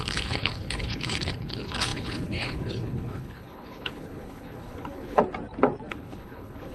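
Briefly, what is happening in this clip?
Handling noise from a plastic-wrapped box being tied onto a bicycle's rear rack with a cord.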